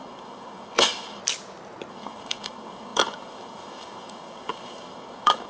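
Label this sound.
tool strikes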